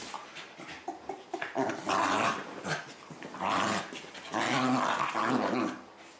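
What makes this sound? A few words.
dog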